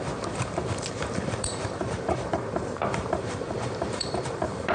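Chef's knife chopping on a wooden cutting board: scattered, irregular taps of the blade on the board, a few of them louder.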